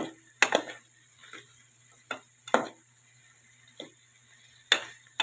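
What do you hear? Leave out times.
Metal ladle stirring shrimp in an aluminum pot: irregular clinks, knocks and scrapes of metal on metal.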